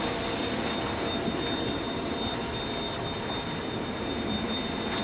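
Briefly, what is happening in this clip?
Steady noise of wind and water on an open boat with an engine running, and a thin, steady high tone throughout.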